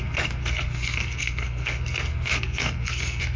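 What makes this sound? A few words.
playing cards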